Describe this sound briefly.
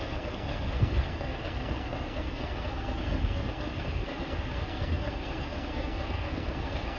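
Road vehicles, including a lorry, idling as they wait at the closed level-crossing barriers: a steady low rumble with no sharp events.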